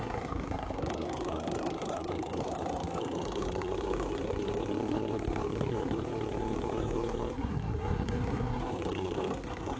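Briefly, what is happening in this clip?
Go-kart's small single-cylinder engine heard from the driver's seat, its pitch climbing in long pulls on the straights and dropping away each time the throttle is lifted for a corner, several times over. Wind rush and track rumble run underneath.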